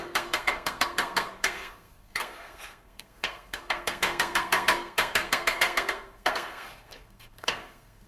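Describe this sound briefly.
Two steel griddle spatulas chopping chorizo and eggs against the steel flat top of a Blackstone griddle.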